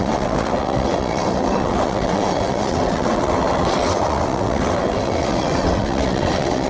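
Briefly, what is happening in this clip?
A train's cars rolling past: steady noise of steel wheels on rail, with occasional faint clicks over the track.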